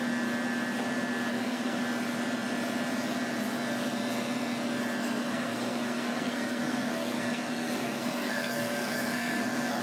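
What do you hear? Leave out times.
Corded electric dog-grooming clippers running with a steady hum as they shave a schnauzer's coat.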